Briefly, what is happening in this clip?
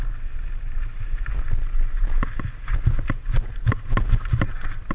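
Mountain bike ridden over a rocky dirt single track, heard through a camera mounted on the rider or bike: a steady low rumble of vibration and air on the microphone, with frequent knocks and rattles as the tyres hit rocks.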